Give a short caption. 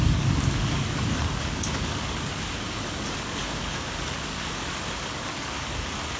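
Steady heavy rain falling and pattering.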